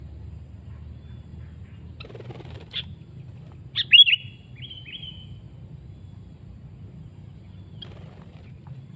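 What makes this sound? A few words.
bulbul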